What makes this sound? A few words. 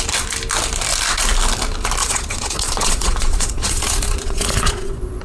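card pack wrapper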